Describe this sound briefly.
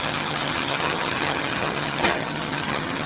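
Combined silage round baler and bale wrapper running with a steady mechanical noise.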